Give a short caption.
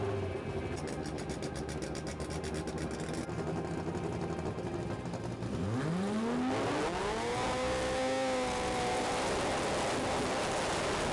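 Honda four-cylinder drag car making a full pass.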